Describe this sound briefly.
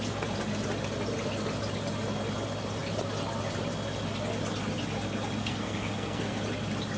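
Water circulating and trickling steadily in a live-fish holding tank, over a constant low hum from the tank's pump.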